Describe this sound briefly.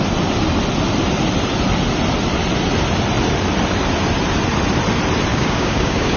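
Fast, churning river water rushing as a steady roar.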